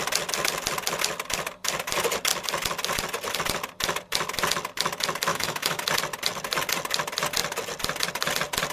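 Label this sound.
typing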